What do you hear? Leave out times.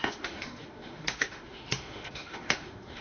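Hand hammer striking red-hot leaf-spring steel on a steel post anvil: about eight sharp metallic blows, unevenly spaced, as the billhook blade is drawn out and shaped.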